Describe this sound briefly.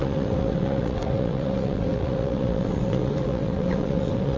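Cabin noise of an Embraer E190 taxiing, its two CF34 turbofans at idle: a steady whine over a low hum that throbs in a slow, even rhythm. Light clicks and rattles come through now and then.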